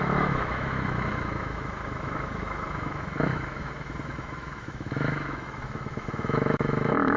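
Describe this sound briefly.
Motocross bike engine revving in repeated bursts, its pitch climbing and dropping as it accelerates and shifts.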